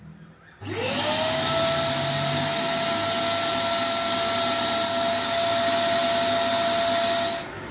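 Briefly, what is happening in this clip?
Two sharp metal clinks as steel tongs handle the crucible.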